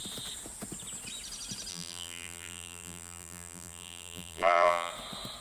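Hooves of a running herd of greater kudu thudding on grassy ground. High, rapid chirring trills sound in the background, and one short, loud animal call comes about four and a half seconds in.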